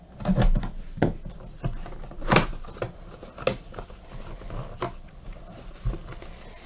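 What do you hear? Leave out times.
A small cardboard box being cut open with a blade and unpacked by hand.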